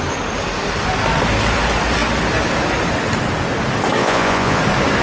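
Steady background noise with a few light clicks and knocks, the loudest a pair about three and a half seconds in.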